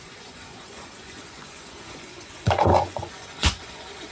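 A brief rustle and clatter of handling, then one sharp chop of a hatchet striking a skinned cow head.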